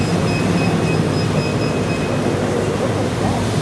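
Treadmill running, its motor and belt giving a steady rumble. Its console beeps in a quick even string, about four short beeps a second, as the speed is stepped up, and the beeps stop about two and a half seconds in.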